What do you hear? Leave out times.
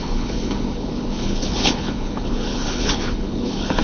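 Chef's knife slicing a green pepper into strips on a plastic cutting board: several faint, crisp cuts as the blade goes through the flesh and taps the board, spaced out, over a low steady hum.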